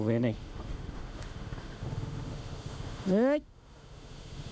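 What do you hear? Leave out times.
Motorcycle engine running at low road speed with an even low pulse.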